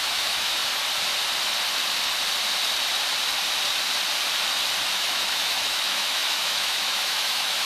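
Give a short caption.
Steady rush of water from a rocky mountain stream and its small waterfalls.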